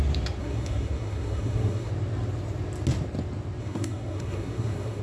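Handheld fiber optic cleaver giving one sharp click about two and a half seconds in as it is worked on a stripped fiber drop cable, with a few faint handling clicks around it, over a steady low hum.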